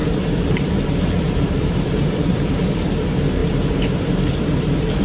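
Steady low room rumble, with a few faint clicks and soft squishing sounds of people eating with their hands from plates.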